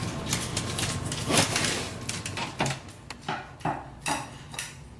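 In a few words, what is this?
dog bowl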